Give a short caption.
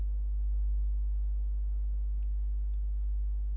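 A steady low hum, with a few faint sharp clicks scattered through it.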